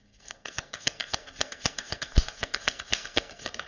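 Deck of tarot cards being shuffled by hand: a rapid run of papery clicks that starts about half a second in and stops abruptly at the end, with one louder knock a little past halfway.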